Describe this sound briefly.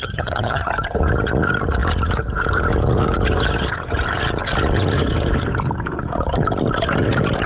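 Water noise picked up by an underwater camera.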